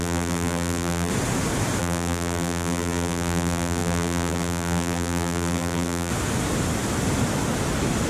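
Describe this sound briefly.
Whitewater rapids and a small waterfall rushing, heard close by from a kayak.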